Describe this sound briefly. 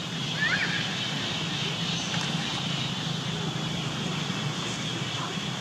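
Steady outdoor background.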